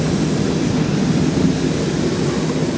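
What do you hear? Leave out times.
Jet aircraft running on the airport apron: a loud, steady rush of noise with a thin, steady high whine above it.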